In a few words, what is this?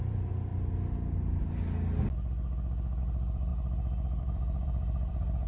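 car exhaust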